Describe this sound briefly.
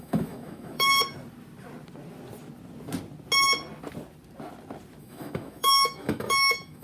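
Bounty Hunter metal detector beeping, pretty loud: short high beeps in ones, pairs and threes at uneven intervals.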